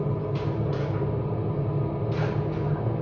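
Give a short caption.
A steady mechanical hum, like a motor or fan running, holding several even tones without change.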